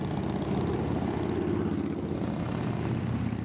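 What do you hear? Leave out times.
A long stream of cruiser and touring motorcycles riding past at low speed, their many engines running together in a continuous low rumble that swells and eases as individual bikes pass close by.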